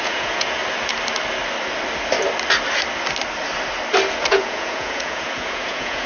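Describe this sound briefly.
Steady whirr of rack-server cooling fans, with a few light clicks and brief knocks from handling the open server chassis.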